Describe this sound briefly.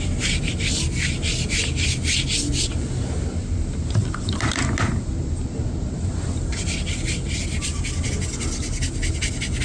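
Paintbrush rubbing wet watercolour across paper, a faint scratchy brushing made of fine ticks.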